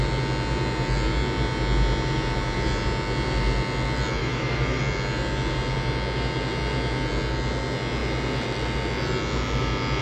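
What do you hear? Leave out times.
Electric hair clipper running with a steady buzz, cutting short hair over a comb (clipper-over-comb fading).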